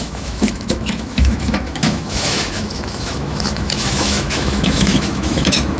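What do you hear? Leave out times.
Metal letterbox flaps clacking and rattling open and shut, one after another, as cards are pushed through a bank of apartment mailboxes.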